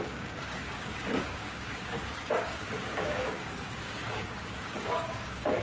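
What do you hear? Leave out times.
Coconut milk cooking in a frying pan over a gas burner, with a steady hiss, while a spoon stirs it and scrapes and knocks against the pan several times, the loudest late on. The coconut milk is being cooked down until its oil separates into latik.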